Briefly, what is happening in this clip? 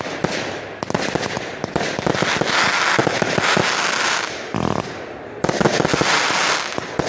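Fireworks going off overhead: rapid bangs and crackling bursts.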